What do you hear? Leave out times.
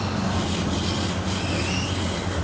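A band saw runs steadily as a block of wood is fed to its blade.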